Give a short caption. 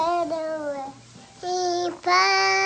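A small girl singing in several short, high-pitched phrases with brief pauses, her voice close to the microphone.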